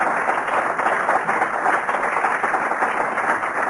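Audience applauding: a steady clatter of many hands clapping.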